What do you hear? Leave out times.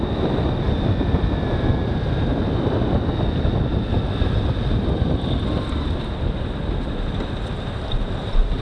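A motorcycle running at speed, with a steady rush of wind and road noise.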